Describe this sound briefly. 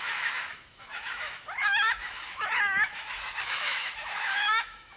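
Great green macaws squawking as they squabble: a run of loud, raspy calls, several wavering up and down in pitch.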